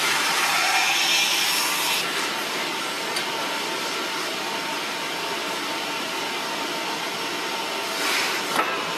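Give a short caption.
Steady machinery noise from a large hydraulic forging press and the forge plant around it, swelling slightly now and then.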